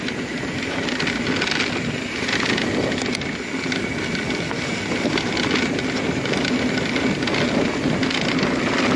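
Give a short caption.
Mountain bike rolling fast over loose gravel and dirt, making a steady rush of tyre noise, with the bike rattling over rough ground.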